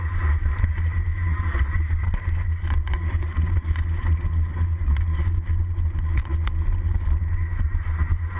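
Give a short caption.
Mountain bike descending a loose dirt trail, heard from a handlebar-mounted camera: a steady low rumble of tyre and frame vibration and wind on the microphone, with continuous rattle from the rough ground.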